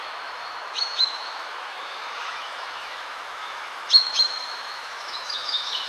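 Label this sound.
birds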